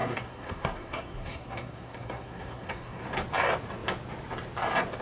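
Small clicks, taps and rustling from hands tucking cables and handling parts inside a small 3D-printed PC case. There is a sharp click at the start and a couple of louder rustles in the second half.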